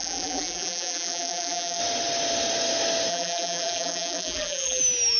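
JetJoe 1400 model jet turbine running with a high whine and hiss, its pitch sliding slowly down, then dropping faster about four seconds in as the engine spools down with the throttle at low.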